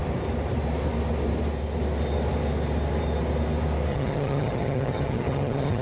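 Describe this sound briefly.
Scania N230UD double-deck bus heard from inside the passenger saloon while cruising at a steady speed: the five-cylinder 9-litre Scania DC09 diesel and road and tyre noise make a loud, steady low drone with a faint steady whine.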